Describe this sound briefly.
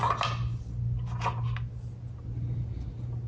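Light clicks and taps of small aluminium fidget-toy parts being handled and set down, scattered throughout.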